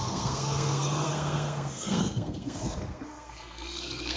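Tractor-trailer truck passing close by: its diesel engine drones steadily, the drone breaks off about one and a half seconds in, and a rush of noise follows as the trailer rolls past, with traffic growing loud again near the end.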